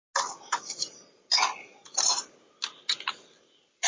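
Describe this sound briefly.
Handling of a foil dehydrated-meal pouch: a run of short sharp crinkles and clicks.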